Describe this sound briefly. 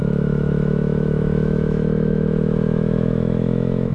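A 2020 Honda Grom's 125 cc single-cylinder engine pulls up through the gears under way.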